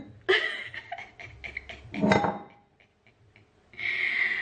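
Kitchen utensils and containers handled while a marinade is made: a run of light clicks and clinks, a louder knock about two seconds in, then a brief steady hiss near the end.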